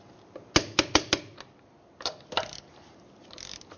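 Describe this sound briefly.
A torque wrench ratcheting in short runs of quick clicks, again and again, as the lug nuts are tightened in turn to 85 foot-pounds.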